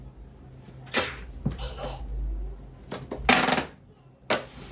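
Duct tape being pulled off the roll in several short, loud rips and pressed onto a cardboard box. The longest and loudest rip comes about three and a half seconds in.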